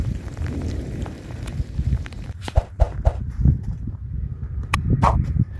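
A donkey's hooves and a person's footsteps on stony ground: a few irregular sharp knocks and scrapes in the second half, over a low rumble.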